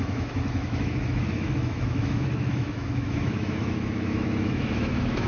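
Engine of the vehicle towing the helicopter's wheeled platform, running steadily at low revs with a throbbing note.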